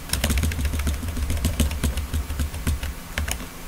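Computer keyboard keys pressed in a quick, uneven run of clicks with dull thumps. The clicks thin out after about three and a half seconds.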